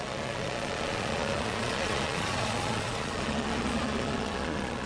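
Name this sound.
backhoe loader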